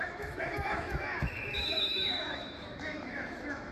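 Spectators' voices calling out around a wrestling mat in a gym, with a few dull thuds of bodies and feet on the mat in the first second and a half. A steady high whistle sounds for about a second, starting near the two-second mark.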